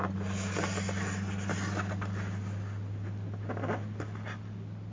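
A toy car's cardboard blister card being handled and turned over in the hands: a hissing rustle of card and plastic for the first couple of seconds, then a few sharp crackles near the middle. A steady low hum runs underneath.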